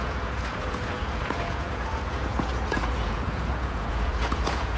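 Tennis rally: sharp strikes of racket on ball, the loudest about three seconds in, with softer hits and ball bounces between them.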